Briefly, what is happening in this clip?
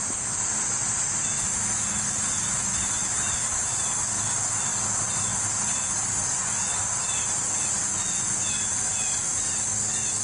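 Steady high-pitched drone of an insect chorus.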